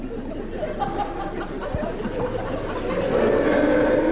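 A man stifling laughter, chuckling and snickering with his mouth mostly closed, getting louder over the last second or so.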